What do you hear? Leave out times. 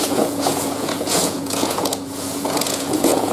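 Nylon sleeping bag liner, pillow and self-inflating mattress rustling and scraping in uneven bursts as a man's weight shifts onto a low camping cot and he lies down on it.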